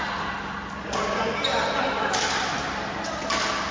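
Badminton rally: rackets striking the shuttlecock three times, about a second apart, the last hit the loudest, with shoes moving on the wooden court floor. The hits echo in a large sports hall over a murmur of voices.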